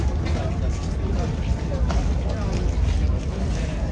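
Voices of people talking in the background, over a steady low rumble.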